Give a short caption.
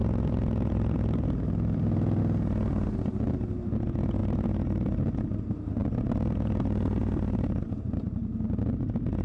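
Triumph Scrambler 1200 XC's 1200 cc parallel-twin engine heard from the rider's seat.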